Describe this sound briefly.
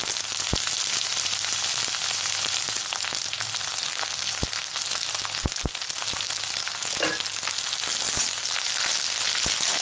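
Sliced onions and garlic sizzling in hot oil in a wok, a steady high hiss.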